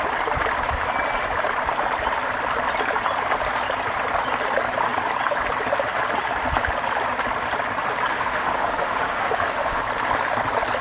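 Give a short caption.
Running water flowing steadily, like a small stream, at an even level throughout.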